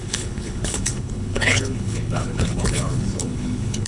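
Soft plastic rustling and light scattered clicks of a trading card being handled and slid into a clear plastic sleeve and holder.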